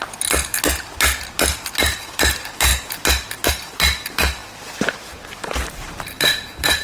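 A hammer driving tent pegs: a steady run of sharp, ringing metal strikes, about two or three a second, easing off for a moment after four and a half seconds, then picking up again.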